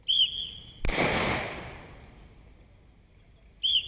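A single rifle shot about a second in, loud and sharp, its echo dying away over about a second. A short, shrill whistle blast sounds just before the shot and again near the end.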